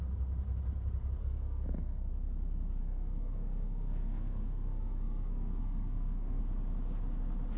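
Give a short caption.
2021 International LoneStar semi tractor's diesel engine idling, a steady low rumble heard from inside the sleeper cab.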